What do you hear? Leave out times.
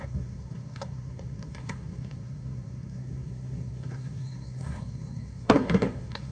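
Metal hand tools clicking and clanking against a Suzuki K6A engine as a long socket extension works the spark plugs loose. There are scattered sharp clicks.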